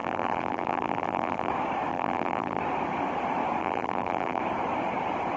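Muddy floodwater of a river swollen by heavy rain upstream, rushing through churning rapids: a steady, unbroken rushing noise.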